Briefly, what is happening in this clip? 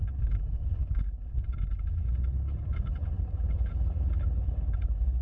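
Cessna 172P's four-cylinder Lycoming O-320 piston engine running at low power while the plane taxis, a steady low rumble with the propeller turning.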